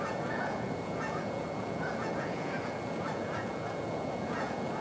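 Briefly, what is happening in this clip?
A large distant flock of geese honking and calling continuously, many overlapping short calls.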